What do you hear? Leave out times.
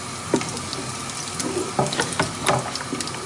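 Thick hareesa being stirred with a wooden spoon in an aluminium pot, just after the hot ghee tempering went in. Irregular knocks and clicks of the spoon against the pot sound over a steady low hiss.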